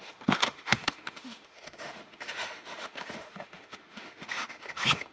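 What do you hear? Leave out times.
Mosaic football card box and packs being opened by hand: wrappers tearing and crinkling in irregular bursts, with clicks and scrapes of handling the cards.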